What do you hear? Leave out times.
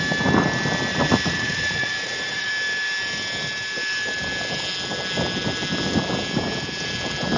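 Raptor radio-controlled model helicopter flying overhead: a steady high whine from its engine and rotors, over an uneven low rumble.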